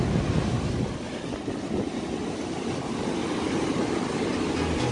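Ocean surf breaking on rocks, mixed with wind rumbling on the microphone: a steady, low rushing wash.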